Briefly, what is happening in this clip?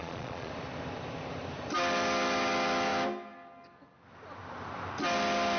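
Truck-mounted HornBlasters air train horn sounding two loud blasts of several notes at once.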